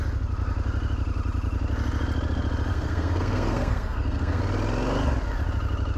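Yamaha Super Tenere's 1200 cc parallel-twin engine held at high revs while the stuck bike's rear tyre spins in soft mud. The pitch rises and falls a little midway.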